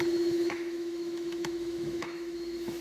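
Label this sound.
machine hum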